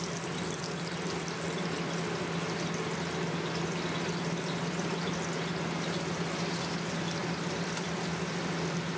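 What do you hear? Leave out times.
Floured pieces of beaver meat sizzling as they are laid into smoking-hot canola oil in a wide pan.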